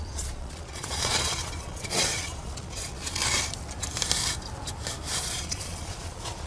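Digging by hand in dry straw mulch and loose soil to uncover yam tubers: about five scrapes and rustles, roughly a second apart.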